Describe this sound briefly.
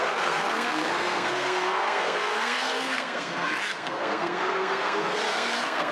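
Drift cars on track, their engines revving up and down over and over while the tyres squeal and skid.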